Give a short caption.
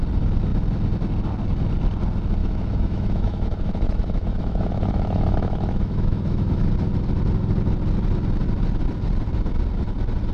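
A vehicle driving at a steady speed: a continuous low engine hum with road and wind noise.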